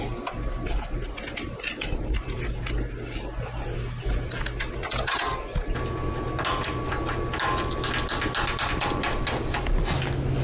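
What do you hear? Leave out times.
Steel go-kart axle parts handled and fitted by hand: irregular metal clicks, clinks and knocks as a lock collar, bearing and hub are worked on the axle, busiest in a few clusters, some clinks ringing briefly. A low steady hum runs underneath.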